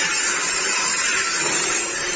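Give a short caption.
Handheld electric power tool motor running steadily with a constant high whine.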